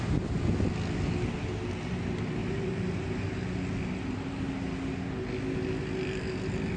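A steady low engine drone, several held hums that drift slightly in pitch.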